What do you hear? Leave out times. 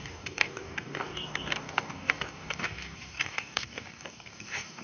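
Footsteps going down stone steps: a string of irregular light clicks and scuffs.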